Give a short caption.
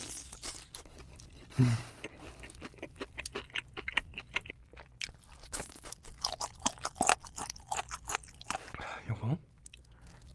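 Close-miked eating of spicy chicken: rapid crunching and chewing, with three deep short thuds spread through.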